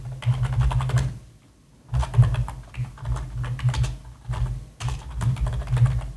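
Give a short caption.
Typing on a computer keyboard.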